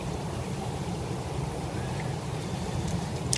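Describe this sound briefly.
River water flowing steadily.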